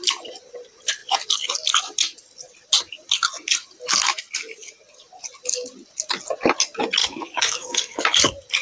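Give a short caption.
A person chewing and biting food close to the microphone: many short, irregular mouth clicks and crunches, with a few louder bites.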